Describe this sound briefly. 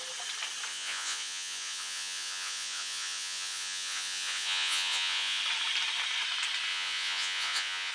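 Water at a rolling boil in a stainless steel pot with a whole cabbage blanching in it.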